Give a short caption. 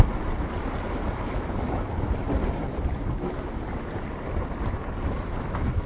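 Wind buffeting the microphone over the steady wash of small waves breaking against rocks.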